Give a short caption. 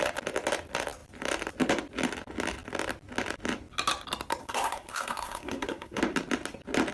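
Chalk being bitten and chewed close to the microphone: fast, repeated crunching and grinding. A low hum runs under the first part.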